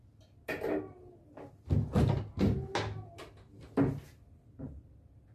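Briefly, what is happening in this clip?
Plastic bottles and cleaning supplies handled and set down at a ceramic bathroom sink: irregular clunks and rattles.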